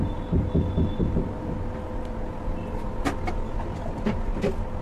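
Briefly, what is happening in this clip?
A metal spoon tapping and clicking against a ceramic bowl as spice powder is tipped out.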